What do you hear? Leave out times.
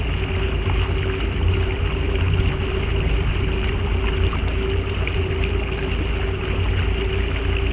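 A boat's motor running steadily while cruising, a constant low rumble with a steady hum, mixed with wind and water noise.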